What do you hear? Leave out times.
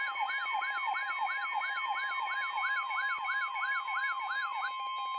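Weather alert radio sounding its alarm for a severe thunderstorm warning.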